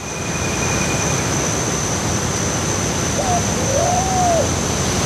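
Open-field ambience: a steady high-pitched insect trill over a low rumble. A little past the middle an animal gives two low calls, a short one and then a longer one that rises and falls.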